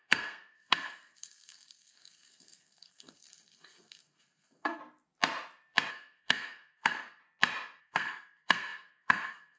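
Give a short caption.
Hammer blows on a Massey Ferguson engine's flywheel housing, knocking it loose from the block.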